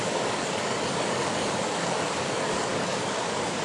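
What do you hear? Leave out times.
Steady rushing noise of ocean surf breaking near shore, mixed with wind on the microphone.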